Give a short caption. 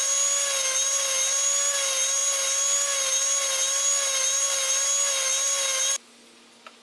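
Random orbit sander running upside down on the bench as small thin drawer parts are pressed against its pad.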